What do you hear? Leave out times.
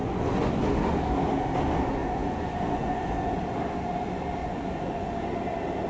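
Kawasaki Heavy Industries C151 metro train running, heard from inside the carriage.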